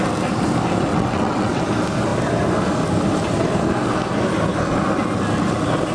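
Handheld gas torch running with a steady roaring hiss as it sears minced-pork tteokgalbi patties sizzling on a flat-top griddle.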